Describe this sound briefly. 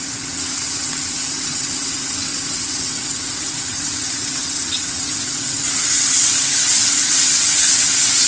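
Onions and tomatoes frying in oil in a clay pot, sizzling steadily.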